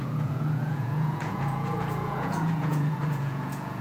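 A steady low motor drone, with a faint tone gliding up and down above it and a few light clicks.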